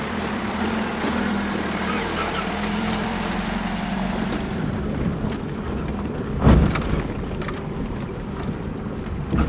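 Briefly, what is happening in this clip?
Pickup truck engine running as the truck drives over a rocky dirt trail.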